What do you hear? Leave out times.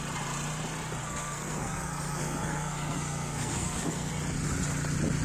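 An engine running steadily with a low hum, slowly growing louder.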